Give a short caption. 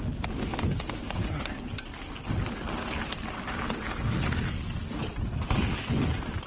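Mountain bike ridden fast down a dirt forest trail: a continuous rumble of tyres and frame over the ground, with frequent knocks and rattles as it goes over roots and bumps. A few short high squeaks come and go.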